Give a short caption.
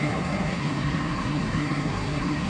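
Engine of a vehicle running steadily while driving over rough cleared ground.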